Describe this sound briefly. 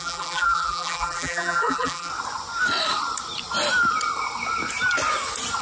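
Birds calling.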